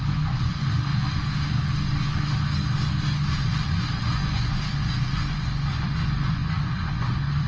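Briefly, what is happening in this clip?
Freight train rolling past: a steady, continuous rumble of freight cars on the rails, deepest in the low range, with no horn or sudden sounds.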